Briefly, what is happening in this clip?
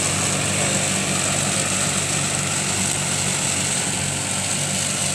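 Tractor diesel engine running steadily while it pulls and drives a Happy Seeder sowing wheat into rice stubble.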